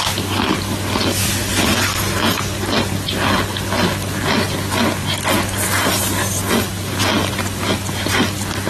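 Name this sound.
starch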